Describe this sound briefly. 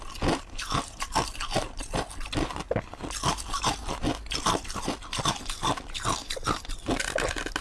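Ice being bitten and chewed close to the microphone.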